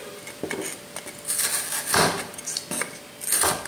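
Kitchen knife cutting a potato into chunks on a cutting board: a few separate knocks of the blade on the board, about a second and a half apart, the loudest about halfway through.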